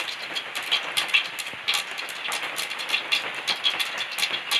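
Mustard seeds popping and crackling in hot coconut oil in an aluminium pot, many sharp irregular pops a second over a faint sizzle. This is the tempering step: the oil is hot enough for the seeds to burst.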